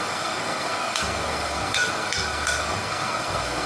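Metal spoon clinking against a ceramic bowl as an avocado salsa is stirred: about six sharp, irregular clinks over a steady background hiss.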